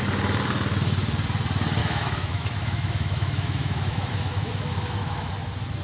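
An engine running steadily, a low even drone.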